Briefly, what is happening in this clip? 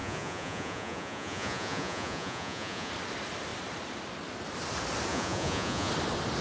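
Sea surf breaking and washing up the beach.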